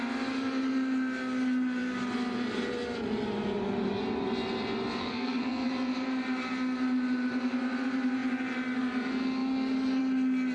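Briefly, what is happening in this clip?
Racing car engines running hard, several at once, their pitch rising and falling as the cars brake, change gear and accelerate through the corners.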